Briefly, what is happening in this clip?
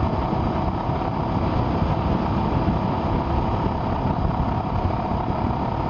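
Adventure motorcycle riding steadily along a gravel road at cruising speed, engine running under a constant rush of wind on the bike-mounted microphone.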